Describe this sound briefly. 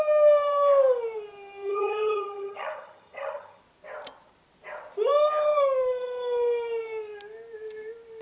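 Husky howling: two long howls, each starting higher and sliding down in pitch, with a few short yips before and between them.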